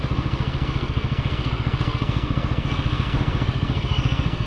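Motorcycle engine running steadily while riding, with an even, rapid firing beat.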